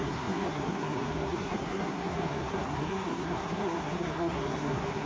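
JCB backhoe loader's diesel engine running steadily while the rear backhoe boom swings out and lowers its bucket.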